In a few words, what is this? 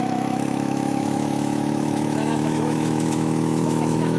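motorcycle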